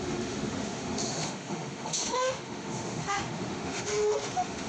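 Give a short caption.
Steady machinery noise from a pile-boring rig.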